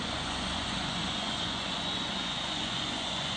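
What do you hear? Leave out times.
Eurocopter EC135 helicopter running on the ground after landing: a steady high turbine whine over the low beat of the turning main rotor.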